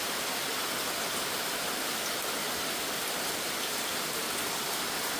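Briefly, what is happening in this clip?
Heavy rain pouring steadily onto a wet concrete yard and standing puddles.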